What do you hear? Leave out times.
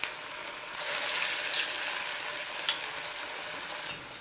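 Chana dal pakoda batter dropped into hot vegetable oil and deep-frying with a loud, steady sizzle that starts suddenly.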